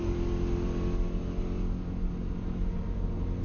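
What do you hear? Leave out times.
Race car engine heard from inside its stripped cockpit while lapping a track, its pitch rising under hard acceleration and falling off for corners, with three long climbs in pitch.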